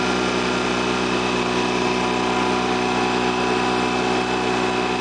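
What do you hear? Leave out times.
Freshly rebuilt Honda EV6010 generator's liquid-cooled engine running at a steady, even speed, with no change in pitch or level.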